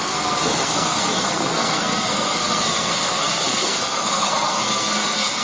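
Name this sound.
steam locomotive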